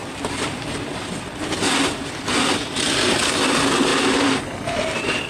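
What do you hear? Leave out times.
Soaked cement being crumbled and squeezed by hand in a basin of water, in a run of short wet crunching, sloshing bursts.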